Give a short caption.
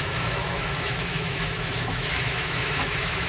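Chopped perilla leaves sizzling as they are stir-fried in a pan and turned with wooden chopsticks, a steady hiss over a low hum, with a few faint clicks.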